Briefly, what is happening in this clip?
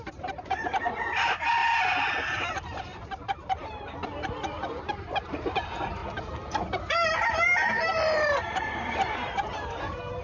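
Gamefowl roosters crowing again and again, several calls overlapping, with clucking between bouts.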